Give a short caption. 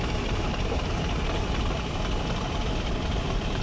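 British Rail Class 50 diesel locomotive's English Electric 16-cylinder engine working hard under power ('thrash'), heard at close range from an open window of the coach behind it, mixed with the coach wheels clicking over the rails.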